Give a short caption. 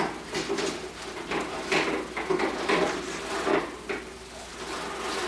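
Tulle netting rustling and swishing as lengths of it are gathered and handled by hand.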